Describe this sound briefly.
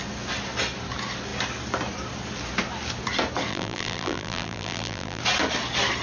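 A metal spoon stirring spaghetti in a stainless steel sauté pan, with irregular scrapes and clinks against the pan.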